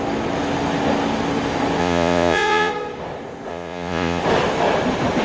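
New York City subway B train of R68-series cars pulling out of a station, a steady rumble of motors and wheels. About halfway through a brief two-note signal sounds, a higher note then a lower one, and after it the running noise grows louder as the train gathers speed.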